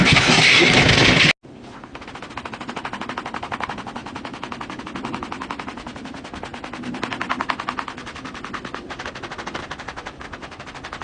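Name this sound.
brush scrubbing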